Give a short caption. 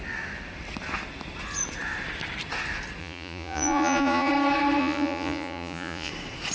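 Crows cawing on and off, with small birds chirping high.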